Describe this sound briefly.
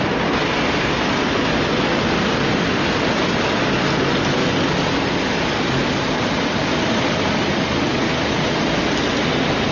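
Steady noise of passing road traffic.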